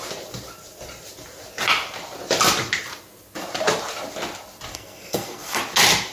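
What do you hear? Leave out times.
Bread dough being folded and pressed by hand on a plastic pastry mat: irregular soft slaps and knocks with rustling of the mat.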